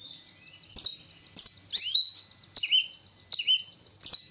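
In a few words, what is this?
magpie-robin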